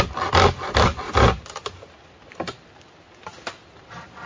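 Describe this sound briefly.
Hand saw cutting through bamboo stakes in two short bursts of quick back-and-forth strokes.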